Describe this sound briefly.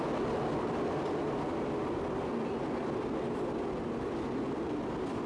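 Tokaido Shinkansen train moving along the station platform: a steady, loud rolling rumble and rush of air from the passing carriages.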